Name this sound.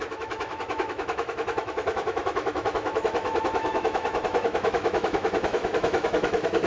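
steam locomotive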